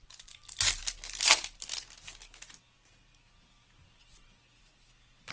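A 2022 Panini Certified Football card pack wrapper crinkling and tearing as it is opened by hand. Most of the crackling comes in the first three seconds, then it goes quieter, with one more crackle near the end.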